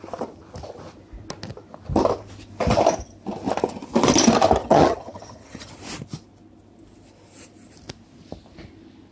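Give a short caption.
A small cardboard box knocking and scraping on wooden floorboards as a cat scuffles about with it, mixed with rustling from the camera being handled.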